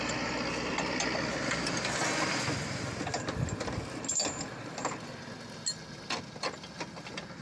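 Sharp metallic clinks and taps of a steel tow chain being hooked and fastened under a car's front bumper, the loudest about four seconds in. An engine idles underneath, fading gradually.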